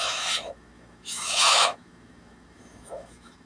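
A new, stiff oracle card deck being shuffled by hand: two brief brushing slides of cards against each other, the second louder, and a faint one near the end.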